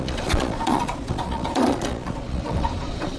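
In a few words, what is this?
handling noise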